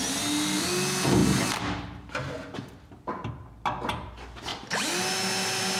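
DeWalt cordless drill drilling holes in a van's rear door for screws, in two runs: the first stops about one and a half seconds in, and the second starts about four and a half seconds in. A few light clicks fall between the runs.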